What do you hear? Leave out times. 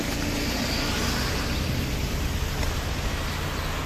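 Road traffic: a motor vehicle's engine running close by as a steady low hum.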